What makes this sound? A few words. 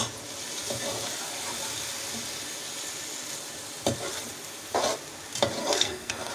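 stirring pot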